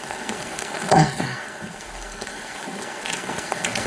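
A woman speaks one final word into a microphone about a second in. Then, over a steady low hiss, scattered hand claps begin near the end as an audience starts to applaud the finished poem recitation.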